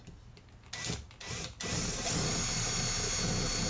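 Cordless impact driver driving a sheet metal screw into a metal flagpole mount. Two short blips about a second in, then from about halfway it runs steadily with its rapid hammering.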